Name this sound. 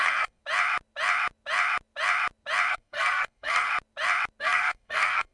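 screech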